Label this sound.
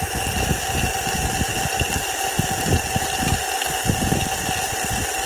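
motor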